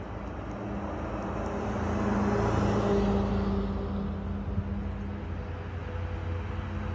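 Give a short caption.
Heavy vehicles of a fire-engine convoy driving past on a highway.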